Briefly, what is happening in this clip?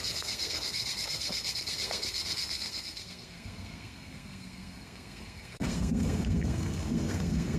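A steady high-pitched insect drone with a fluttering pulse runs over rain in a wet forest.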